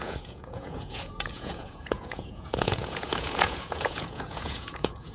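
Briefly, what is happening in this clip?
Dry chunks of yellow dirt crushed and snapped apart by hand over a bucket of loose soil: an irregular run of crisp snaps and crunches, with grit trickling between them.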